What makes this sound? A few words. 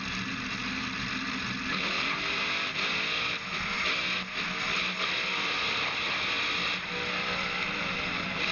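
drag car engine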